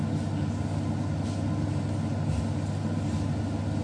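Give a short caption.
A steady low mechanical hum throughout.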